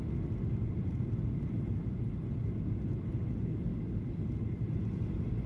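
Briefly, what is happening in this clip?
Boeing 737-800 cabin noise on final approach with flaps extended: a steady low rumble of the CFM56 engines and rushing airflow.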